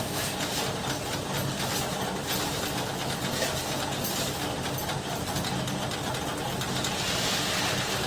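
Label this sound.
rice grain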